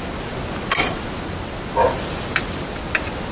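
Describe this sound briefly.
A few light clicks and knocks of a motorcycle exhaust pipe being handled and worked up into place, over a steady high-pitched whine.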